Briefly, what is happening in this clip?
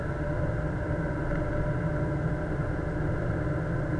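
Steady engine and road noise of a car, heard from a dashcam inside the cabin.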